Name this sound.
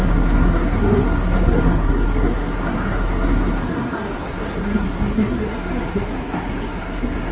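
diesel train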